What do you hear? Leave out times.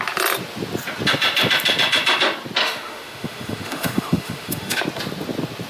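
Irregular knocks and scrapes of a heavy wooden log being shifted on a workbench.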